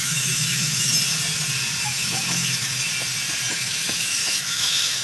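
Angle grinder cutting a steel reinforcing bar: a steady high grinding hiss with a faint whine, which stops shortly before the end.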